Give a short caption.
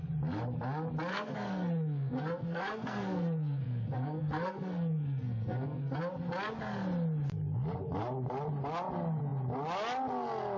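Sports-car exhausts revving in turn: first a Porsche 997's flat-six, its pitch sweeping up and down.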